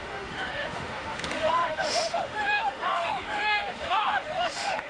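Several male voices shouting short, overlapping calls across a rugby field during a tackle and ruck.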